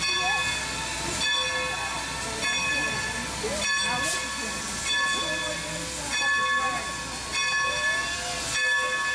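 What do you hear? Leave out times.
Steam locomotive hissing steam as it moves slowly tender-first, with a steady high-pitched whine held throughout and frequent short clicks and clanks.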